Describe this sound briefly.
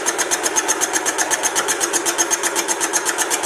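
Mini vertical mill running a carbide fly cutter through a light facing cut on a cold rolled steel block, a fast, even ticking as the single cutting tip strikes the steel on every turn over the steady run of the mill.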